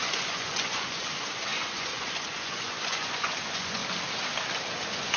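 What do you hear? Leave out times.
Heavy thunderstorm rain pouring down steadily, with many sharp ticks of drops striking nearby surfaces.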